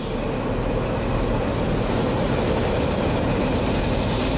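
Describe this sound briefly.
Train running on the rails: a steady rumble with hiss and a faint steady hum, the sound changing abruptly a few times.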